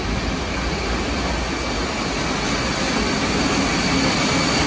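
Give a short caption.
SBB passenger train of Einheitswagen IV coaches rolling out of the station: a steady low rumble of wheels and running gear.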